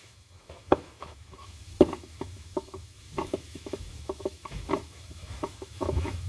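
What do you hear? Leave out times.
Irregular clicks and knocks of a socket-style skate tool and metal hardware against a skateboard's metal truck and wooden deck while the truck's bolts are being loosened, over a low rumble of the board being handled.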